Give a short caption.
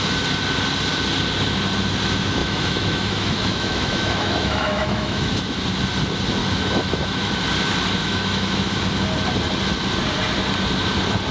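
Hydraulic excavator's diesel engine running steadily under load during demolition work, with a steady high whine held over the engine drone.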